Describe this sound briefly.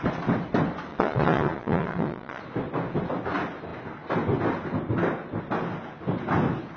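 Large hailstones pelting down in a loud, dense, irregular clatter of hard knocks and thuds with no letup.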